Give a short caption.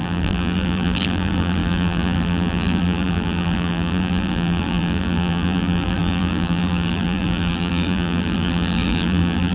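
Steady hiss with a low, constant hum from an outdoor nest-camera microphone.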